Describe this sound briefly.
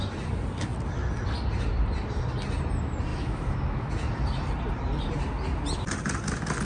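Outdoor ambience with low rumbling wind noise on the phone's microphone.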